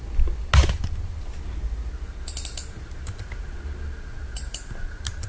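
Computer keyboard typing, with one loud sharp click about half a second in and then scattered light keystrokes, over a low steady hum.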